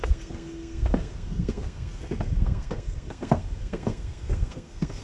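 Footsteps on brick and stone: irregular hard taps about two a second, over a low rumble on the microphone.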